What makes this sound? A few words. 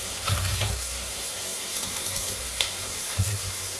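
keyboard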